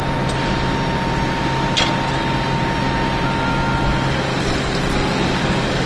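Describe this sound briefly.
Steady low mechanical drone of ground-service vehicles and equipment around a parked airliner.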